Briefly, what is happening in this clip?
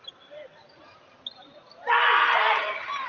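Table tennis rally: a few sharp clicks of the ball off paddles and table.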